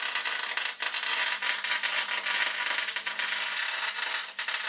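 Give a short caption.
MIG welding on steel.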